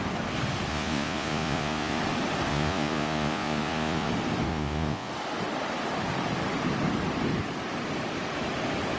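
Ocean surf breaking and washing up a sandy beach in a continuous rushing wash, with wind buffeting the microphone as a low rumble. The level dips suddenly twice, a little before five seconds in and around seven seconds in.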